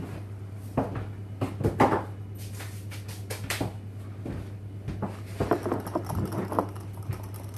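Scattered light knocks, clicks and scrapes of a person getting up from a chair, moving about and sitting back down at a table, over a steady low hum.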